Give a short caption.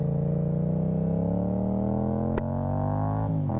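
Yamaha FZ-07's parallel-twin engine idling with an even pulse.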